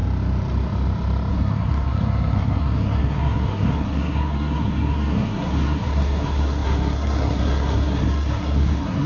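Dinghy outboard motor running steadily, a low engine drone with a thin steady whine above it.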